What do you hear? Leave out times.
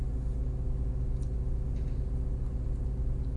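Solaris Urbino 15 city bus idling, heard from the driver's cab: a steady low rumble with a constant hum and no change in engine speed, the bus standing still.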